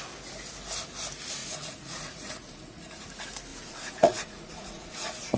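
A metal computer power supply unit being handled over paper: a rustling scrape at the start, faint rubbing, then two sharp knocks, the louder about three and a half seconds in and the other a second later.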